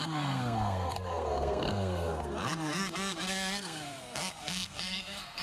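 Big-bore two-stroke gas engines of 1/5-scale RC trucks running hard. Over the first two and a half seconds the pitch slides steadily down, then the engines rev up and down in several quick blips.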